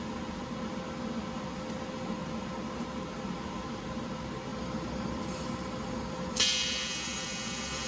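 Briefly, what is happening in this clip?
A steady electrical hum.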